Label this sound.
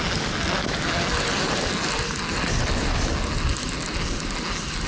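ambience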